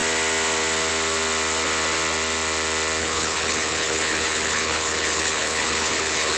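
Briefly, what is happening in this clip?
Small outboard motor on a kayak running steadily under way, a loud, even engine note.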